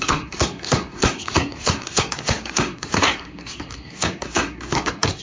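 A deck of tarot cards being shuffled in the hands: a quick, uneven run of sharp card slaps and clicks, about three or four a second.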